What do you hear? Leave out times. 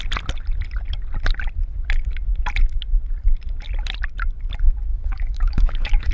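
Lake water sloshing and gurgling around a camera strapped to a swimming springer spaniel, with irregular splashes from its paddling and a constant low rumble underneath.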